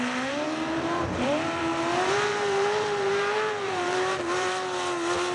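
Formula Offroad buggy engine revving hard at high rpm under full load. The pitch dips about a second in, climbs and holds high, then drops near the end.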